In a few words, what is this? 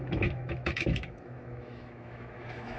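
cabinet door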